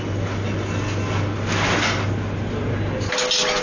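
Eating-house background: dishes and cutlery clink a few times over a steady low hum and faint voices. About three seconds in the hum cuts off abruptly and a steady higher tone takes over.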